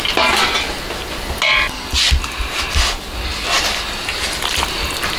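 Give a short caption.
Metal tongs and a steel ladle clanking against a wok while pig intestines are lifted out of the braising liquid.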